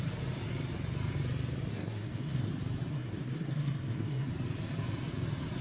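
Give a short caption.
Steady low rumble with an even hiss, unchanging throughout, with no distinct calls or knocks standing out.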